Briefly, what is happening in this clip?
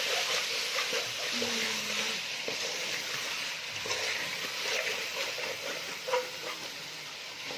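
Chicken pieces and small onions sizzling in hot oil in a metal pot while being stirred, with occasional short scrapes and knocks of the stirring spoon against the pot.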